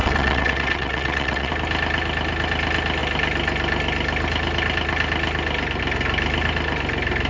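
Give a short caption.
A few clicks.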